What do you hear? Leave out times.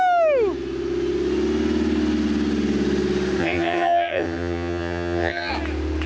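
Land Rover Defender 90's engine labouring and revving as it crawls through a deep rut.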